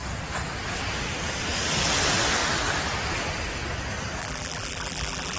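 Surf washing onto the shore, swelling once about two seconds in, over a low rumble of wind.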